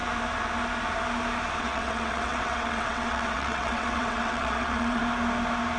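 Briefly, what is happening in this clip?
Foam machine's blower running with a steady, even whir and a constant hum.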